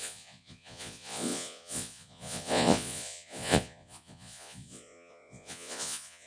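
A wooden stake being worked into the forest floor by hand, with irregular crunching and crackling of leaf litter and twigs close to the microphone. The sharpest crunch comes near the end.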